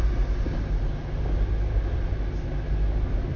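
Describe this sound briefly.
A car driving on a dirt road.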